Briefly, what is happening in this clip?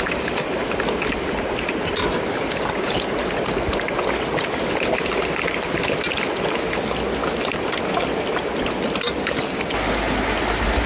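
Steady rush of flowing river water.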